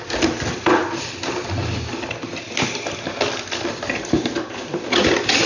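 Cardboard action-figure box being handled and pulled open: scattered taps, scrapes and crinkles of cardboard and packaging, with a longer rustle near the end.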